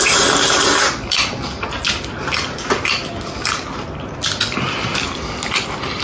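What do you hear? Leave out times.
Close-up eating sounds: biting and chewing of food, with many small scattered clicks.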